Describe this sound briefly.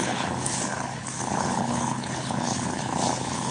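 Domestic cats purring steadily at close range while curled up together during grooming, with a few faint clicks and rustles of movement.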